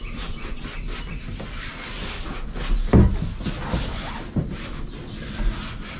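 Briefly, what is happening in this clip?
Hands rubbing and pressing backsplash panels flat against a wall, a steady scuffing broken by occasional knocks and thumps.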